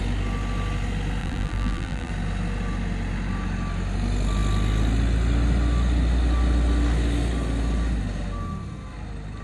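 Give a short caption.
2005 SkyTrak 6036 telehandler's diesel engine running as the machine drives, with its reverse alarm giving evenly repeated short beeps throughout.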